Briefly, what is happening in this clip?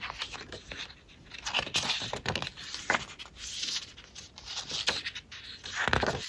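Pages of a hardcover photobook being turned by hand: repeated papery rustles and swishes.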